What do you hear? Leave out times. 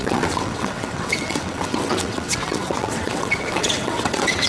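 Scattered sharp taps and knocks of tennis balls bouncing and being hit on outdoor hard courts, mixed with footsteps, over a steady outdoor hiss.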